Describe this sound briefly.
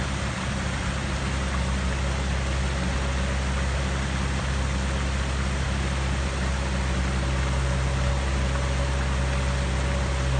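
Water from a ring fountain's many jets and tall central jet splashing steadily into its basin, over a steady low mechanical hum.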